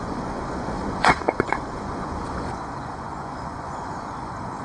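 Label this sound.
hatchet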